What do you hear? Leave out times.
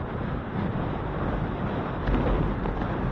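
Wind buffeting the microphone of a handlebar-mounted camera on a moving bicycle.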